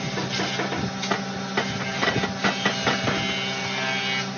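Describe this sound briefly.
Wood lathe's electric motor running with a steady hum.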